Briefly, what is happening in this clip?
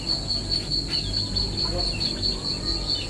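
Crickets chirping in a steady, fast, evenly pulsing trill, over a low steady rumble.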